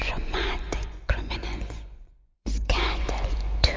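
Breathy whispering in two stretches, broken by a brief silence about two and a half seconds in, over a low hum.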